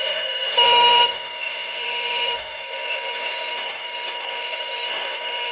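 Bandsaw running and cutting through a thick wooden board: a steady tonal whine from the machine under the hiss and rasp of the blade in the wood, with a brief louder stretch of cutting about a second in.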